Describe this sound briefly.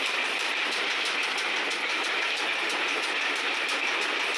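Steam train hauled by GWR 1366-class pannier tank 1369, running along the line and heard from just behind the engine: a steady rush of wheels on rail with fast, regular clicking.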